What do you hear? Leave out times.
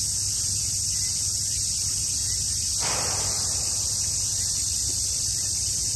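Steady, high-pitched drone of an insect chorus, unbroken throughout.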